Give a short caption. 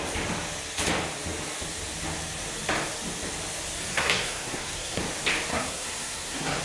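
3 lb combat robots, an egg-beater drum spinner and a big-wheeled vertical spinner, knocking into each other.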